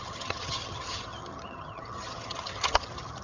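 Soil crumbling and onion leaves rustling as a clump of spring onions is pulled up from dry ground by hand, with a single sharp click about three seconds in.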